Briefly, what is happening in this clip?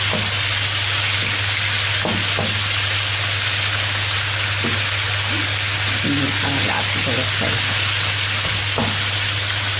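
Pieces of lamb sizzling as they brown in a frying pan. A wooden spoon stirs them and knocks against the pan now and then.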